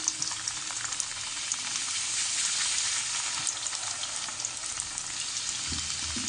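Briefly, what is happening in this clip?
Fuchka (puri) dough rounds deep-frying in hot refined oil in a kadai: a steady sizzle.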